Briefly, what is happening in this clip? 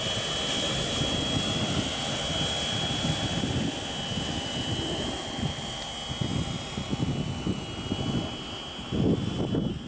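Large multirotor crop-spraying drone flying low, its rotors giving a steady buzz with a high whine that wavers slightly in pitch.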